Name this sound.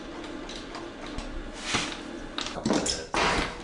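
handling noise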